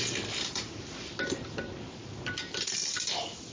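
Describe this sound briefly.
Light metallic clinks of hand tools and brake parts being handled.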